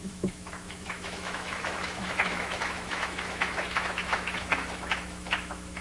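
Audience applauding. The clapping swells from about a second in and thins out to a few last claps near the end.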